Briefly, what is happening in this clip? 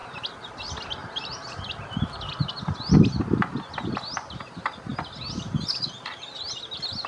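Newly hatched chicks peeping constantly in quick, high chirps, with sharp clicks of beaks pecking at feed on a plate and a few low thuds.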